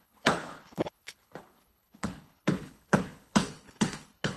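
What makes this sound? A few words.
knife chopping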